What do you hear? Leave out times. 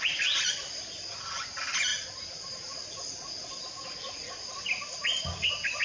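Outdoor wildlife ambience: birds chirping on and off over a steady high insect drone.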